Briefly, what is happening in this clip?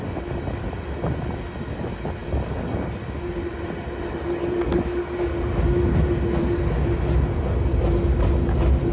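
Freight cars of a mixed freight train rolling past.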